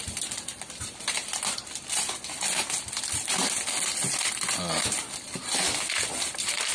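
Cardboard box being cut open: a knife slitting the packing tape while tape and paper crinkle and tear in irregular crackles and scrapes.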